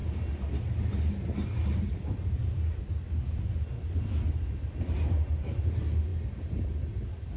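Coal train's loaded-style open-top steel coal cars rolling past close by: a steady low rumble of steel wheels on the rails, with brief higher-pitched metallic scraping noises a few times.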